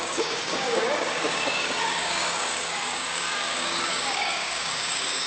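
Small electric RC plane's motor and propeller whining as it flies and hovers, the pitch rising about one and a half seconds in as the throttle opens.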